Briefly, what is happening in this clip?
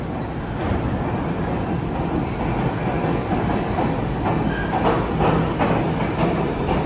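Steel subway wheels squealing on curved track, several high tones sliding up and down in pitch over a steady rumble.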